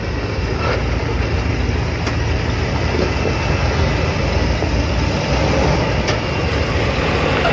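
Square-body Chevrolet K5 Blazer's engine running at low revs as the truck crawls up a rocky dirt trail, getting slowly louder as it approaches, with a few faint clicks along the way.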